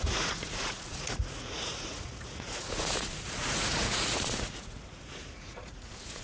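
Handling noise from fishing gear on a boat: a thump and a sharp click in the first second or so, then a couple of seconds of rustling and swishing.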